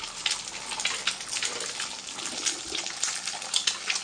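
An egg frying in plenty of hot oil in a wok: the oil sizzles steadily with many quick crackling pops.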